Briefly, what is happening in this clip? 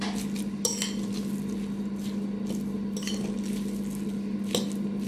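A metal fork stirring a raw ground-meat stuffing in a ceramic bowl, with scattered clinks of the fork against the bowl.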